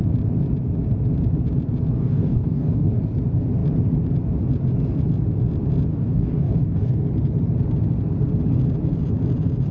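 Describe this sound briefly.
Steady low rumble of an Airbus A330-200's engines and airflow heard inside the passenger cabin in flight.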